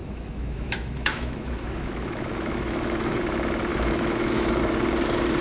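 Film projector being switched on: two sharp clicks a little over half a second in, then a faint steady hum that slowly grows louder as it runs.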